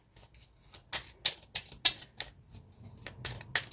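A tarot deck shuffled by hand: a quick, irregular run of light card snaps and flicks, several a second.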